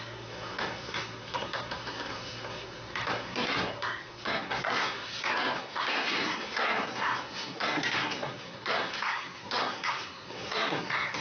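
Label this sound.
taps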